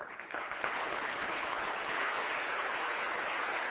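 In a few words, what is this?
audience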